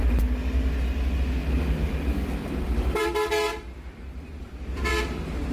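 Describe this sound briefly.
Street traffic rumbling steadily.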